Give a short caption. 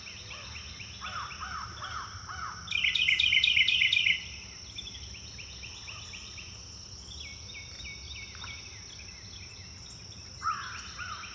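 Tropical forest ambience.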